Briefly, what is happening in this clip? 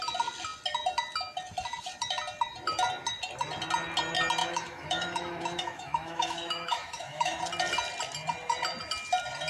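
Cowbells on walking cows clanking. Several bells at different pitches ring over one another.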